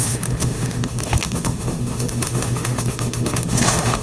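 Soft scattered scratches and small taps of drawing on paper and handling sheets of paper on a table, over a faint steady low hum.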